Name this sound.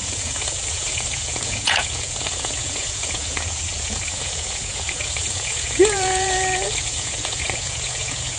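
stove igniter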